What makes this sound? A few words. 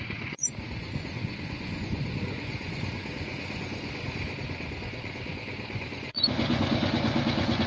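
engine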